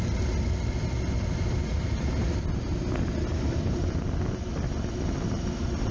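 Police motorcycle engine running steadily while riding, with other police motorcycles close by, and wind buffeting a bike-mounted microphone.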